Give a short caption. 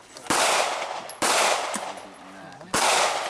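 Gunfire on an outdoor range.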